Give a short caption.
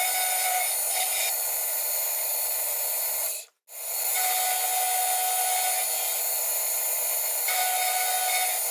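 Milling machine end mill cutting an aluminium Honda CB450 crankcase, the footage sped up: a steady high hiss and whine.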